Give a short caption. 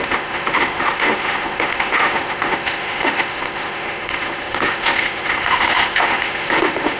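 A dog chewing and biting a wooden skateboard deck, teeth crunching and splintering the wood in irregular sharp cracks and clicks.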